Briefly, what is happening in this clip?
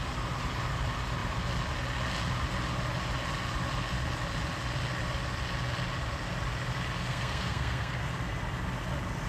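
Gleaner combine harvesting soybeans: engine and threshing machinery running at a steady, even drone.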